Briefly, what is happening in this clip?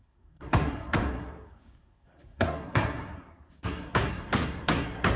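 Hammer blows on the wooden jamb of a newly set exterior front door. There are about a dozen sharp strikes: two pairs.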